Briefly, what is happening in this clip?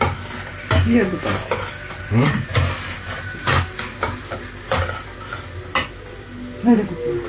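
A metal spoon stirring chicken gizzards with onions in a stainless-steel pot, giving scattered clinks, knocks and short scrapes against the pot over a light sizzle of frying.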